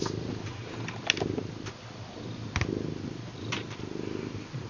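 A cat purring softly, its low rumble swelling and fading in a steady rhythm of about one breath cycle every second or less, with a few faint clicks.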